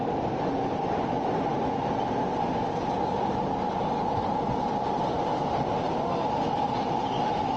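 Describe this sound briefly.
Metro train carriage heard from inside while running: a steady, loud rumble of wheels and running gear with a faint hum over it.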